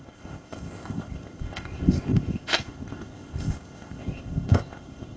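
Sharp knocks and clicks from a mini refrigerator's door being handled, the loudest about two and a half seconds in, with soft footsteps on grass between them.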